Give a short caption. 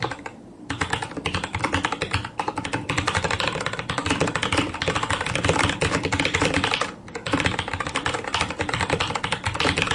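Fast, continuous typing on a mechanical keyboard with Cherry MX Brown switches: a dense stream of key clacks, broken by a few short pauses.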